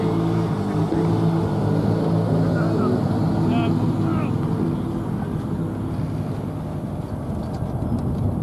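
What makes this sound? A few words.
engine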